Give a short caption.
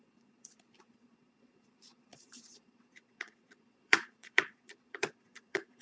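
Hands opening trading-card packaging and handling the cards: scattered sharp clicks, snaps and rustles of cardboard and card stock.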